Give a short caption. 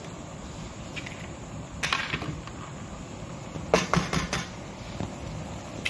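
Eggs being cracked against the wok and dropped into frying bottle gourd: several bursts of sharp taps, over a steady low sizzle from the pan.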